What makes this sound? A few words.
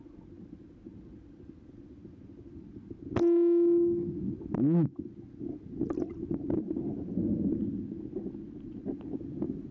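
speargun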